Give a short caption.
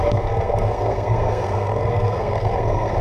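Mountain bike rolling over a dirt forest trail: a steady rumble of tyres and wind on the microphone, with a few sharp clicks and rattles from the bike.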